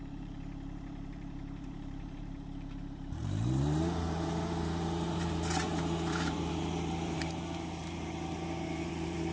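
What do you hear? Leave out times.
John Deere 1025R subcompact tractor's three-cylinder diesel engine running at a steady speed.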